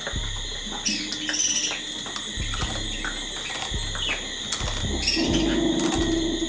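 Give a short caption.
Birds give short chirps now and then over a steady high insect drone, with soft knocks and mouth sounds of someone eating lobster with her fingers.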